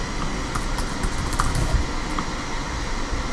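Typing on a computer keyboard: a scatter of light, irregular key clicks as a login email and password are entered.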